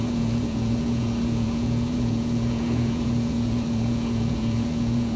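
A steady low hum with a faint, even pulsing about four times a second underneath.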